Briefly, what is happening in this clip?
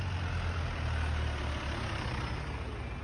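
Vintage tractor engines, among them a Bührer, running as the tractors drive past one after another.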